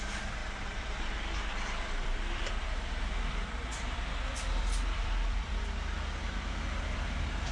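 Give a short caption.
Scania S500 truck's 13-litre inline-six diesel running at low speed, heard from inside the cab as the truck is manoeuvred through a parking area, with a few short clicks.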